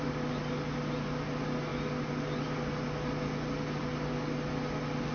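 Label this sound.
computer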